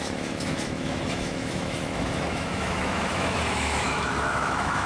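Hino 500 truck's diesel engine running as the loaded truck and trailer roll slowly closer, growing louder, with road noise around it.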